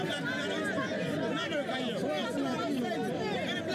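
A street crowd of many people talking at once, their voices overlapping into a dense, steady chatter.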